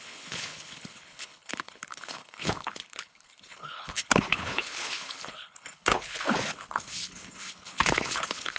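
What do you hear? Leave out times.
Camp gear being handled and packed up.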